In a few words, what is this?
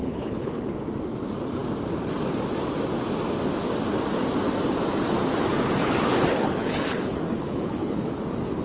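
ocean surf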